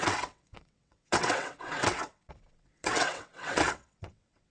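Fingerboard wheels rolling back and forth across a metal double quarter-pipe ramp: repeated rolling passes about a second long, each one swelling and fading, with short pauses between them.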